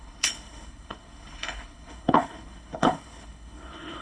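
Short, sharp pops of a tobacco pipe being puffed while a lighter flame is held to the bowl to relight it; the three loudest come about half a second, two and a quarter, and three seconds in.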